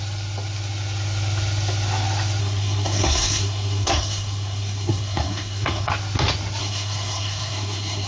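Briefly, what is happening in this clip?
Diced red onion and garlic sizzling in oil in a saucepan, a steady hiss over a low steady hum.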